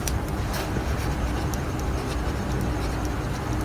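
Felt-tip marker writing on paper: faint, short, irregular scratches of the pen strokes over a low steady background hum.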